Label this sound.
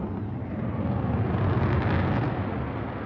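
airplane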